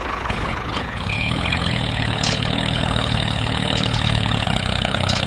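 Diesel tractor engine running steadily at low revs, settling into an even, low throb about half a second in.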